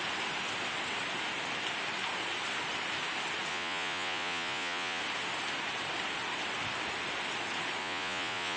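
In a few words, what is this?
rain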